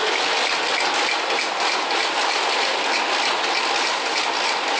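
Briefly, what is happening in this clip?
Horizontal flow-wrap packaging machine running steadily as it wraps cookies: a continuous mechanical whir with dense, rapid clicking.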